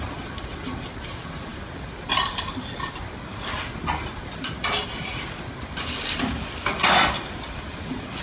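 A metal spoon and steel utensils clinking against a bowl and an iron tawa while parathas are cooked, with the metal bangles on the cook's wrist jingling. The clinks come in small scattered clusters, the loudest a sharp clatter about six and a half seconds in.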